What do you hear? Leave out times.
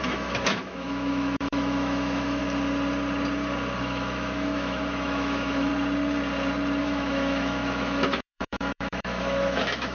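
Hydraulic excavator's diesel engine running steadily under load as it digs, with a few knocks.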